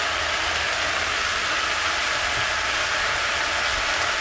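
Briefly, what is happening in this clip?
Stir-fry vegetables and noodles sizzling steadily in a frying pan on a hot burner as teriyaki sauce is drizzled over them.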